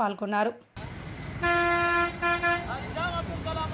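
A vehicle horn honks twice on a busy street, one longer toot and then a shorter one, over traffic noise; voices call out after it.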